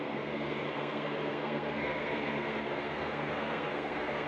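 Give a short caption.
Lockheed C-130J Hercules taxiing, its four Rolls-Royce AE 2100 turboprops and propellers making a steady drone with a low, even hum of several tones.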